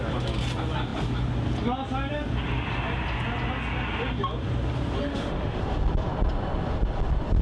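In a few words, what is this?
wind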